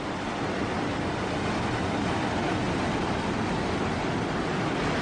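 Ocean surf as a steady rushing wash of water, growing a little louder about a second in.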